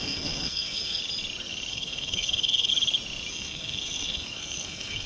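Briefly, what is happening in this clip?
Night-time crickets chirping in a steady chorus.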